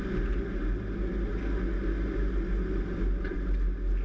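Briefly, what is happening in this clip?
Four-wheel drive driving along beach sand at a steady pace: a loud, continuous low rumble of engine and tyres.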